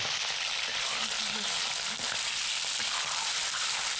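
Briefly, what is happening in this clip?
Chicken curry sizzling and frying in a hot pan while it is stirred, a steady hiss.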